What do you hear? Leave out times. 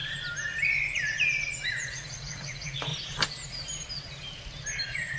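Several birds chirping and calling at once, a busy chorus of short, rapidly repeated notes, over a low steady hum.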